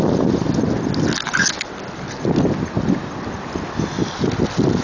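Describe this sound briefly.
Wind gusting on the microphone in uneven surges.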